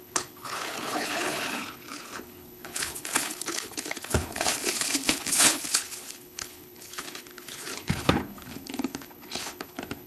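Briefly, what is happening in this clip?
Plastic shrink wrap being torn and crumpled off a sealed trading-card box, in quick crackles, with a couple of dull knocks as the box is handled.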